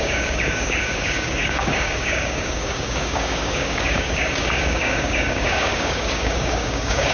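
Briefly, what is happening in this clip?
Forest ambience.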